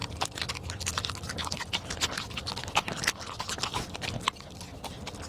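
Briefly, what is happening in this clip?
A corgi chewing and crunching food from a plate, in a dense, unbroken run of bites and crunches.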